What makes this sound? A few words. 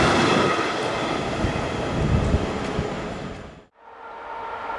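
freight train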